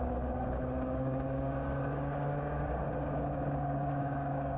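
Yamaha TD1B's 250 cc two-stroke twin engine running hard under way, its pitch climbing gently as the bike drives out through a corner. A low rush of wind runs underneath.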